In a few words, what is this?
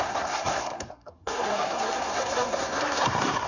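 toy truck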